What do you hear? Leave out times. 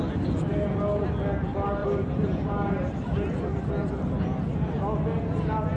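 Indistinct voices talking throughout, over a steady low rumble.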